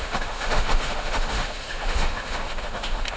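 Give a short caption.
Yamaha outboard motor running, mixed with irregular knocks and water splashing at the side of a small boat, over a low wind rumble on the microphone.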